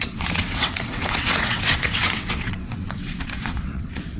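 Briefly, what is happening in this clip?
Paper banknotes and cash envelopes being handled: faint soft rustling and crinkling with scattered light clicks and taps.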